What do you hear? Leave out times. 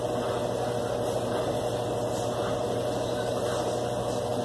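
Consul CWB12 top-loading washing machine running with a steady motor hum.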